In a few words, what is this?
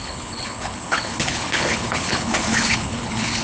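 cricket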